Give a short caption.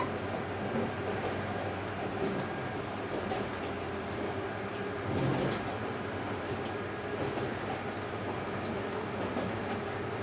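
Interior running noise of a diesel railcar under way, with the clickety-clack of wheels over rail joints.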